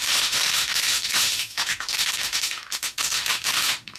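Crinkly plastic wrapper of a sealed blind bag, squeezed and kneaded by fingers in a dense run of irregular crackles as the figure inside is felt out.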